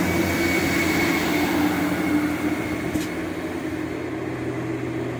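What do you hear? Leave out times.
ScotRail Class 158 diesel multiple unit departing under power, its underfloor diesel engines running steadily.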